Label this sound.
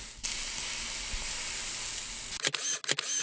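sizzle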